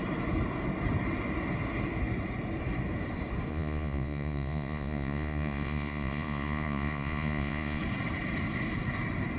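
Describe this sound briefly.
Aircraft turbine engines running.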